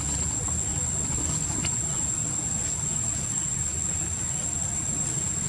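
Steady, high-pitched drone of forest insects, one unbroken whine held at the same pitch throughout.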